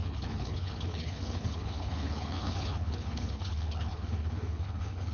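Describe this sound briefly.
A car engine running loud with a deep, steady rumble.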